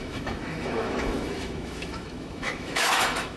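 A kitchen cutlery drawer is pulled open about two and a half seconds in, a short sliding rush of noise that is the loudest sound. Before it there are only a few small clicks and handling noises.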